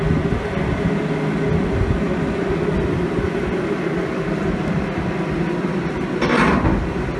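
A yellow Labrador puppy gives one short, loud sneeze about two-thirds of the way in, over a steady low machine hum.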